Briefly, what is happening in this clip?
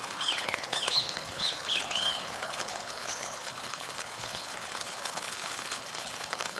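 Steady patter and trickle of shallow water, a dense run of tiny drips and splashes.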